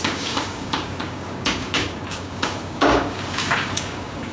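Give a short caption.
Chalk writing on a blackboard: irregular taps and short scratches.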